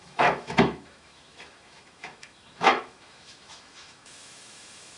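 Wooden knocks and clatter as a metal rod and a wooden saw-frame piece are handled on a wooden workbench: two knocks close together about half a second in, a louder one near three seconds, and a few lighter taps between.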